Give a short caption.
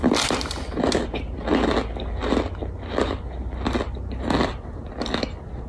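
Chunks of pressed cornstarch brick being bitten and chewed.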